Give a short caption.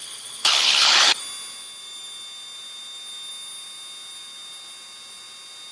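Piper Cherokee 140's Lycoming O-320 at full throttle for the takeoff roll, heard through the cockpit intercom.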